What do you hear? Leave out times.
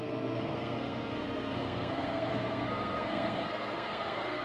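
Engine of a self-propelled Sea-Lift hydraulic boat hauler running steadily as it drives while carrying a 28-ton schooner, growing louder as it comes closer.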